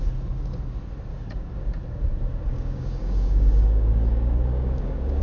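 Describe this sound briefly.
Volkswagen up!'s 1.0-litre three-cylinder petrol engine revving up through the gears while driving, its pitch climbing several times, over a steady low road rumble inside the cabin.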